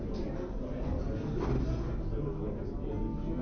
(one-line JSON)
{"title": "Alt-Urfahr, Linz, Österreich - golden pub", "date": "2015-01-02 20:52:00", "description": "golden pub, linz-urfahr", "latitude": "48.31", "longitude": "14.28", "altitude": "270", "timezone": "Europe/Vienna"}